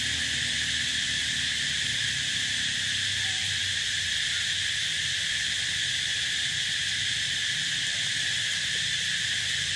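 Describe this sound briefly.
Steady, high-pitched drone of insects calling in chorus over a low steady rumble, with a few faint short chirps scattered through.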